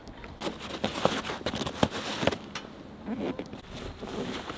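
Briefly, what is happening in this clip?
Nylon bag fabric rustling, with scattered clicks and knocks of straps and buckles as motorcycle luggage is handled.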